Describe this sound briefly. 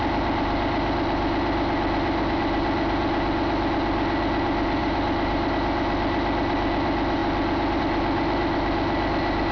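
2011 Detroit Diesel DD13 inline-six diesel engine idling steadily while test-run on an engine stand.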